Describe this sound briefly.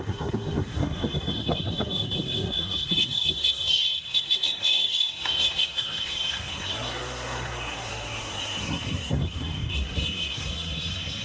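Motor scooters riding past one after another, their small engines running and revving.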